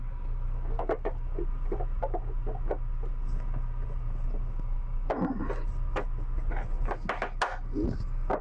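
Plastic diffuser cover being fitted onto a ceiling light fixture: irregular clicks, taps and creaks, heaviest about five and seven seconds in, over a steady loud low hum.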